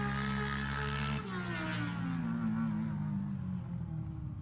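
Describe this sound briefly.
Drag-racing ATV powered by a Kawasaki 636 Ninja inline-four engine, running hard at full throttle with brief dips in the note at gear changes.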